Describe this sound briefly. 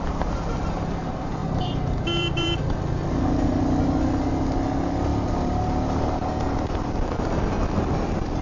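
Motorcycle riding on a road: steady engine and wind-rush noise.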